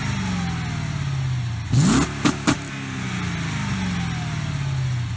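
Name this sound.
car exhaust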